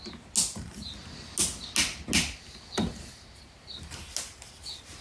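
Keyless chuck of an AEG cordless drill being hand-tightened on a screwdriver bit, giving about six sharp, irregular clicks. The four loudest come in the first two and a half seconds and two fainter ones follow.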